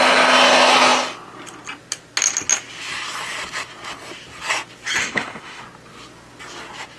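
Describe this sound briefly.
Hot air gun blowing steadily with a motor hum, heating the tablet's screen to soften the adhesive.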